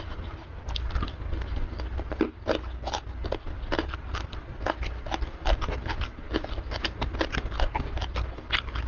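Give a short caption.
Close-miked eating: a person chewing, with a dense, irregular run of wet mouth clicks and small crunches.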